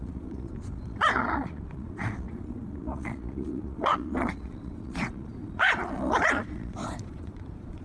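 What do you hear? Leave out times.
Yorkshire terrier making short barking yaps in four bursts as it bites and tugs at a stick, the pitch of each call bending, with small sharp clicks between the calls.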